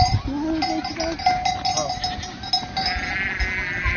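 Sheep and goats bleating, several calls overlapping, with a livestock bell ringing.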